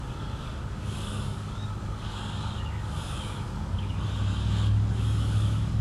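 Close breathing through the nose, in soft hissing breaths about once a second, close to the microphone. Under it, a low hum grows louder about three and a half seconds in.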